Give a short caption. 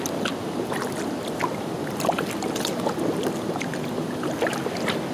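Kayak paddling on calm water: the paddle dips and pulls, with irregular small splashes and drips and water lapping at the hull.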